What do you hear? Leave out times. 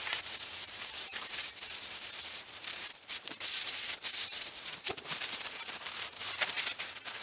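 A rag rubbed and wiped by gloved hands over the cast-iron column of a Kearney & Trecker milling machine, in uneven scrubbing strokes.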